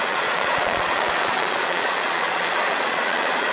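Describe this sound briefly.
Freight train hopper cars rolling past close by: steel wheels on rail make a steady, loud rolling noise with some clickety-clack. A few steady high tones run through it.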